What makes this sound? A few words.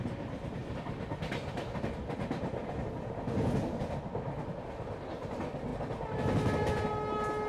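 train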